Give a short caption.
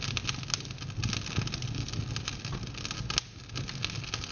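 Wood logs burning in an open fireplace, crackling with many irregular sharp pops over a steady hiss, with a low steady hum underneath.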